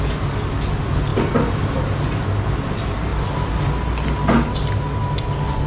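Chopsticks clicking against a porcelain noodle bowl and plate a few times, over a steady low hum.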